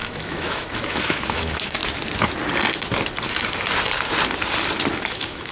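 Jacket and hands scraping and rustling against tree bark while a person climbs a thick tree trunk, with scattered sharp scuffs and cracks.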